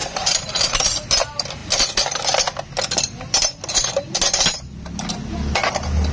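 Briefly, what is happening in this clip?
Metal tools and parts clinking and clattering in quick, irregular knocks.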